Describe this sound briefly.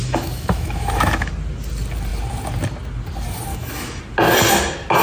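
Scraping and rubbing on a wooden cutting board.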